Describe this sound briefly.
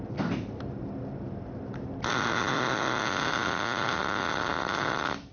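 Electric arc welding on a steel beam, a tack weld.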